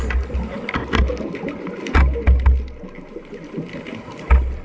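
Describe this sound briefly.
Scuba regulator breathing heard underwater.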